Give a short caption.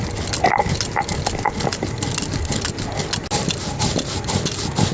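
Poppy seeds, melon seeds and cashews being ground by hand into a spice paste.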